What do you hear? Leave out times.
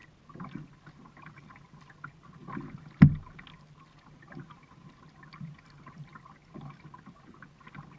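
Kayak being paddled: a run of small splashes and light knocks from the paddle and hull, with three sharp knocks standing out.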